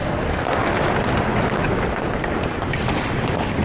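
Ice hockey skates scraping over the ice, with a string of sharp clacks from sticks and puck, the loudest about two-thirds of a second in, echoing in a large empty arena.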